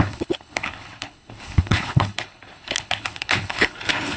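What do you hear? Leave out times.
Handling noise close to the microphone: a string of sharp clicks and knocks.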